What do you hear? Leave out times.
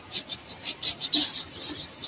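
Small paintbrush scratching and dabbing oil paint onto canvas in quick, short, repeated strokes.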